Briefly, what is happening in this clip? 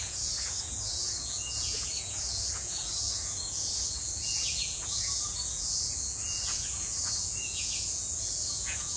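Chorus of forest insects: a steady, high-pitched shrill that pulses regularly, with scattered short bird chirps over it.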